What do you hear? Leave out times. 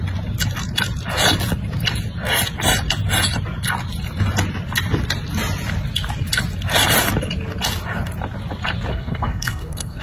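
Close-up eating sounds: wide rice noodles in chili oil being slurped and chewed, with many short wet smacks and clicks of the mouth.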